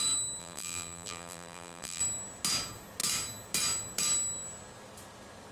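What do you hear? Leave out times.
Blacksmith's hammer striking hot steel on an anvil, each blow with a metallic ring.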